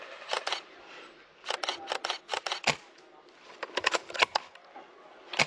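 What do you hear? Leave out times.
Airsoft gunfire in a game.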